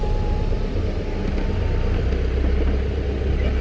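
Car engine and road rumble heard inside the cabin as the car rolls slowly forward. The low rumble grows a little stronger about halfway through.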